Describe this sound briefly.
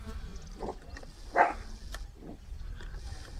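Young cheetah cubs snarling and hissing at a kill.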